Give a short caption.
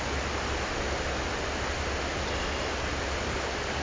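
Water pouring over a low dam spillway, a steady rushing.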